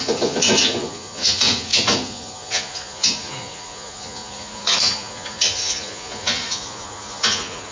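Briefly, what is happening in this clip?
Metal spatula clinking and scraping irregularly against a steel wok as deep-fried wontons are stirred and lifted out of hot oil, over a soft sizzle of frying.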